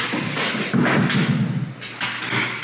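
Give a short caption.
A border terrier puppy scrambling about on a hardwood floor, his paws scuffling and tapping on the boards, while the tennis balls he pounces on and mouths knock, bounce and roll across the floor in irregular bursts of thuds.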